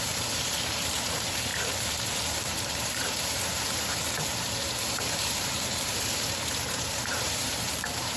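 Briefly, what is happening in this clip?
Chopped onions sizzling steadily in hot oil in a nonstick wok, stirred with a spatula that gives occasional sharp taps and scrapes against the pan.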